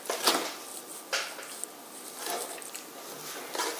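Cardboard flaps of a cereal box rustling and scraping as a hand pushes them, in about five short noisy bursts, the loudest about half a second in.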